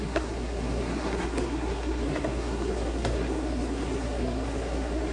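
Steady low background hum with a few faint, light clicks spread out about a second apart as a radio dial pointer is worked loose by hand on its shaft.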